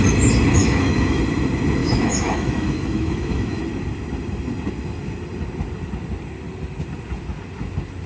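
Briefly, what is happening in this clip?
JR West 115 series electric local train pulling away and accelerating past.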